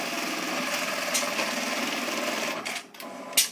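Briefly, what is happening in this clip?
Juki AMS-221E computer-controlled pattern sewing machine stitching a label at speed, a steady rapid needle rhythm.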